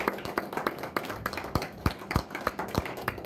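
Small club audience applauding: many separate hand claps, irregular and fairly sparse rather than a dense roar.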